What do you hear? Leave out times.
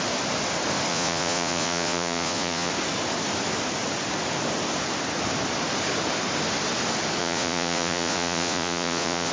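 Ocean surf breaking on rocks and washing over a rocky shore, a steady rushing wash of noise.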